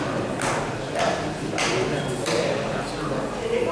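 Four sharp knocks, roughly every half second to second, over indistinct voices echoing in a large hall.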